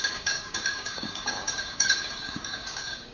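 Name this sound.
spoon in mug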